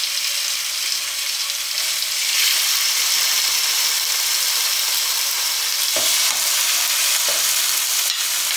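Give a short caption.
Seasoned chicken thighs sizzling in hot olive oil in a nonstick skillet as they are laid in one by one.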